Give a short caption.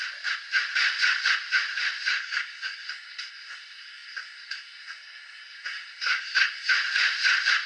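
Built-in DCC sound decoder of a Graham Farish N gauge Castle class model steam locomotive, playing a rapid steam exhaust beat through its small speaker, thin and with no bass.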